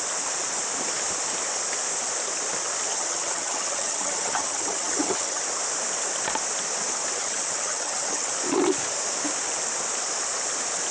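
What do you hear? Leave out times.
Steady high-pitched insect chorus filling the bush, with a few short knocks and rustles from handling a backpack and gear.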